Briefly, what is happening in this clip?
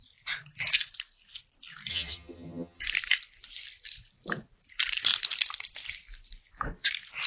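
Slime being squished and stretched close to the microphone.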